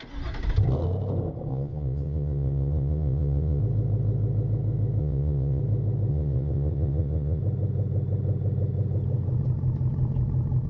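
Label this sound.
car exhaust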